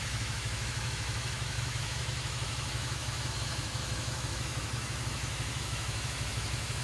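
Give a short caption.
The 1956 Chevy truck's V8 engine, which the seller believes is a Chevy 350, idling steadily with an even, unchanging note.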